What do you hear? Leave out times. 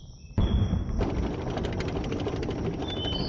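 Birds chirping over a low outdoor rumble.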